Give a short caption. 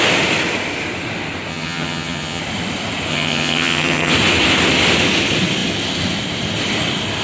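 Sea surf rushing into a narrow stone channel and foaming over rocks.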